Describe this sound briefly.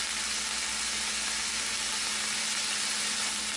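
Red onion slices and chopped bell peppers sizzling in hot oil in a cast-iron skillet, a steady frying hiss with a few faint clicks.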